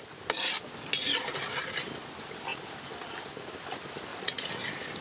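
Hot oil sizzling in the pan as fried cashews are scooped out with a perforated metal spoon. A few sharp clicks and scrapes of the spoon against the pan and the clay bowl come through the sizzle, which swells about a second in.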